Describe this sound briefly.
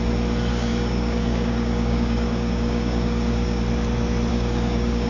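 Steady low hum with a faint hiss underneath, unchanging throughout.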